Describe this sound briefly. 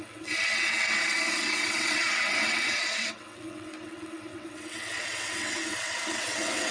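Wood lathe running with a steady motor hum while a turning tool cuts a spinning stone pine blank: hissing shaving noise in three long passes with short pauses between.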